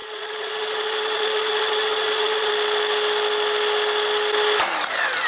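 Festool Kapex sliding miter saw motor running with a steady high whine. About four and a half seconds in it is switched off and spins down, its pitch falling.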